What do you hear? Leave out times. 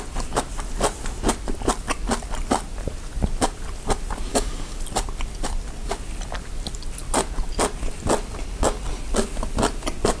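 Mouth sounds of eating: chewing with many small crisp crunches and wet clicks, as of pickled side dishes.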